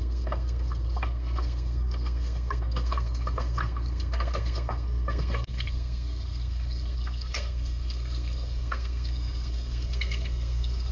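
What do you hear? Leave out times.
Chicken wingettes frying in a pan of hot oil: a steady, even crackling sizzle.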